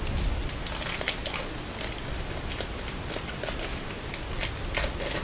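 Foil wrapper of a Topps baseball card pack crinkling in irregular crackles as the pack is opened by hand.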